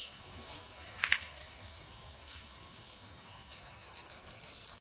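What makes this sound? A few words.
insects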